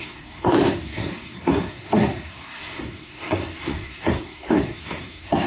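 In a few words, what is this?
spatula on pan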